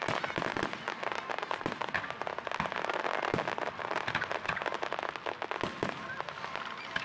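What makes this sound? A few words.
fireworks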